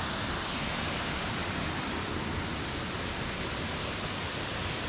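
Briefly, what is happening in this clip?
Waterfall rushing as a steady wash of water noise.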